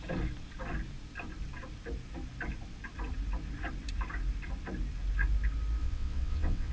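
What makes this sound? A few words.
clicks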